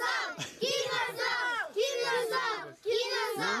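A group of children chanting loudly in unison, the same short shouted phrase repeated about once a second.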